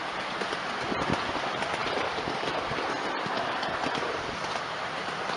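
Miniature railway train running along the track, a steady rolling rumble with a fine clatter of small wheels on the rails.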